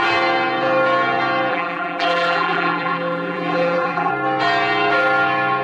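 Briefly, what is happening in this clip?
Church bells ringing.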